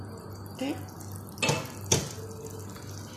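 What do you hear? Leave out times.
Steady hiss of a pan of browned onions and spices cooking with saffron milk just poured in.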